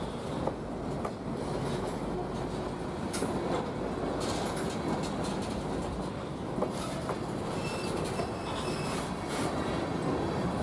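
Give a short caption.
Covered hopper cars of a freight train rolling past, their steel wheels making a steady rumble and clicking over the rail.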